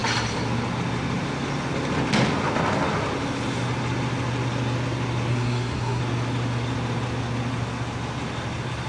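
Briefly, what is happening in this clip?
Garbage truck engine running steadily at a standstill.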